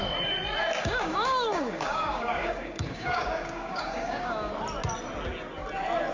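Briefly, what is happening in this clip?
Basketball bouncing on a hardwood gym floor, with players' voices, all echoing in a large hall.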